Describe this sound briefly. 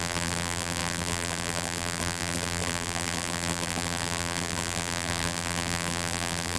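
Forest stream swollen after rain, rushing in white water over a small cascade and fallen logs: a steady, loud rush of water.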